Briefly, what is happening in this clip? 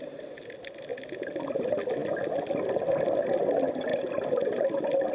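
Scuba diver breathing through a regulator underwater, in a repeating cycle: a short hiss on each inhale.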